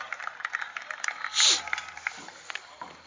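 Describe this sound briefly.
Players and spectators calling out across a soccer field, the voices too distant to make out.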